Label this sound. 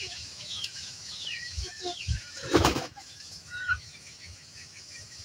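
bird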